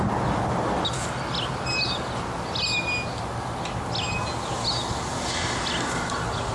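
Small birds chirping, short high calls repeated about once a second, over a steady low background hum.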